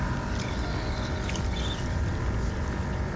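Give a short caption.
Steady mechanical hum of a Pelican Catch PWR 100 kayak's pedal drive being pedalled, over a constant low rumble.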